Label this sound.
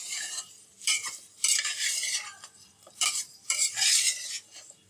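spatula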